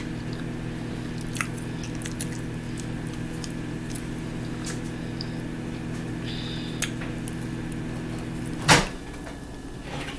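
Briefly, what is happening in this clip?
Microwave oven running with a steady low electrical hum.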